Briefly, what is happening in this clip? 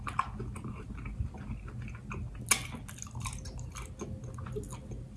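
A person chewing a mouthful of chicken pot pie egg roll: soft, wet mouth clicks and smacks throughout.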